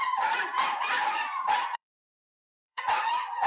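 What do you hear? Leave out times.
Several small long-haired dogs howling and yipping together in a wavering chorus.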